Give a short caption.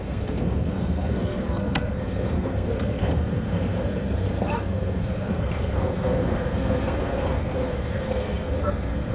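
Steady low rumble with a constant hum inside the cabin of an AVE high-speed train running at speed.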